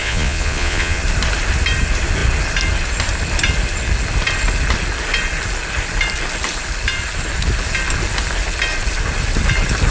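Mountain bike rolling down a dirt singletrack: deep wind and tyre rumble on the bike-mounted camera's microphone, with short sharp ticks about once a second.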